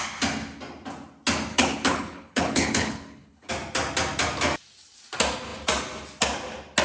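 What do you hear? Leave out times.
Hand hammer striking the sheet steel of a 1986 Ford F-150 cab's lower corner and floor.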